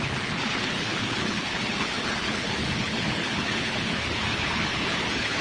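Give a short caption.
OO gauge model trains running on the layout.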